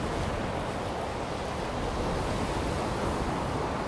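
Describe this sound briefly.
Steady rushing noise of waves, slowly swelling and easing in level.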